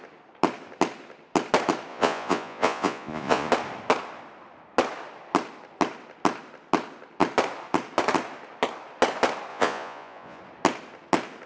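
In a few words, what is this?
fireworks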